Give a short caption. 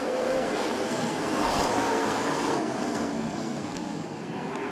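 A field of late-model stock cars racing on a short oval just after a restart, their V8 engines swelling and fading in repeated waves as the pack accelerates and passes.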